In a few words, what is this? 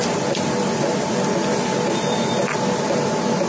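machine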